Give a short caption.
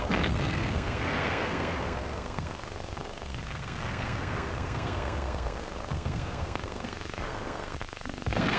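Heavy fortress guns firing on an old film soundtrack.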